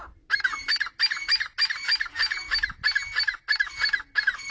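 Grey francolin calling: a loud, rhythmic series of shrill repeated notes, about three a second.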